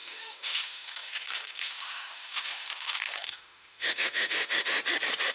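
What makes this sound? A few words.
hand saw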